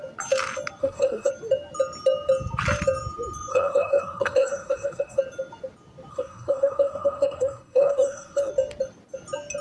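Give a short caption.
Bells on grazing sheep clinking irregularly at a few different pitches.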